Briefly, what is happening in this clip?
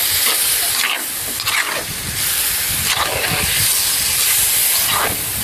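Meat frying in hot oil in a kazan, sizzling and spattering steadily.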